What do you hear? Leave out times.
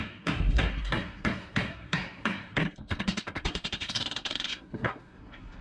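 Hand socket ratchet clicking as it turns a fastener on a transmission housing.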